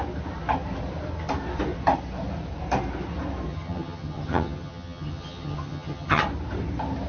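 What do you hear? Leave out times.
Irregular light clinks and knocks of kitchen utensils against a cooking pot, over a steady low hum.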